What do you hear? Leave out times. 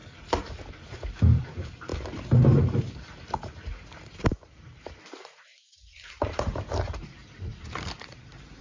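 Hands preparing a sushi roll on a bamboo rolling mat: irregular clicks, taps and rustles of the mat, plastic gloves and knife, with a few louder bumps as the roll is pressed.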